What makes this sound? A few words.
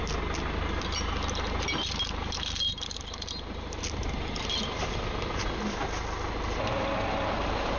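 tractor engine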